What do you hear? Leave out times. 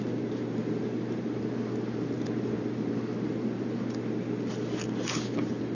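A steady low hum of room noise, with faint, sparse scratches of a Monteverde Invincia ballpoint pen drawing block letters on paper.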